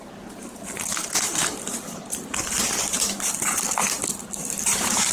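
White plastic courier wrapping around a cardboard parcel crinkling and rustling as it is handled and pulled open, with scattered sharp crackles.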